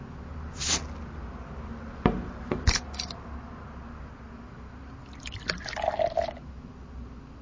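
A short swish about half a second in, then a few sharp knocks as bottles and a steel tumbler are set down on a tiled floor, then about a second of water being poured into a cup.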